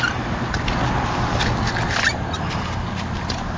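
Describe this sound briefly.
Steady low rumble of road traffic, with a few sharp clinks and scrapes of a neodymium fishing magnet and the rusty scrap stuck to it on concrete.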